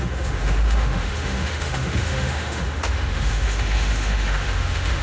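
Vehicle driving slowly over a bumpy, rutted mud track: a steady low rumble of engine and tyres, with a rush of noise right at the start and a sharp knock about three seconds in as it goes over the ruts.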